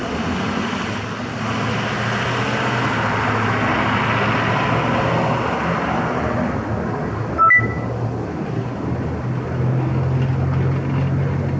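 Traffic on a snow-covered street: cars driving past and idling at an intersection, with a steady low engine hum under the tyre hiss. A single short, loud beep sounds just under seven and a half seconds in.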